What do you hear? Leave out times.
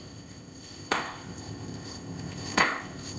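Hands mixing minced chicken and chopped vegetables in a glass bowl.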